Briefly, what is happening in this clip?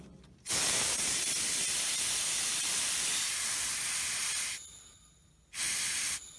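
Oxygen hissing out through the torch on the hose from a Victor oxygen regulator set to about 20 psi.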